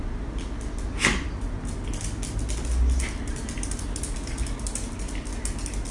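A puppy's claws clicking and tapping irregularly on a tiled floor as it moves about, faint, with one sharper click about a second in.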